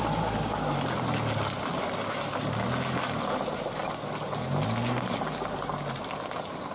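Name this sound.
car engine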